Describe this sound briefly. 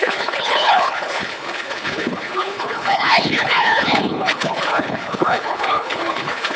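Voices of players and spectators shouting and calling out across an open football pitch during a youth match, with many voices overlapping.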